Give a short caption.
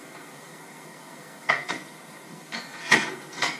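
Dishes and pans clinking and knocking at a kitchen sink.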